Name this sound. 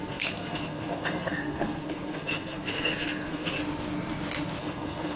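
cotton rubbing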